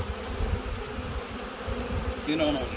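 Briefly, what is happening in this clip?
A honeybee colony buzzing over an open hive: a steady hum, with a few light clicks now and then.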